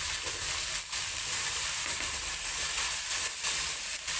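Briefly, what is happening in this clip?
Chopped onion sizzling in hot oil with cumin seeds in a kadai, a steady frying hiss, with a metal spatula stirring and scraping against the pan now and then.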